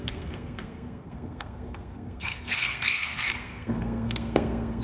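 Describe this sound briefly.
Cordless electric ratchet running in short bursts.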